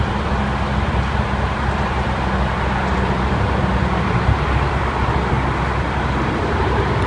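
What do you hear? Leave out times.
Sterling rear-loader garbage truck's diesel engine running steadily, a low drone.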